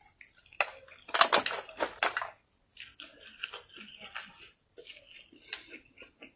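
A person chewing and eating food close to the microphone, with a louder run of sharp wet clicks from about one to two and a half seconds in, then fainter scattered mouth clicks.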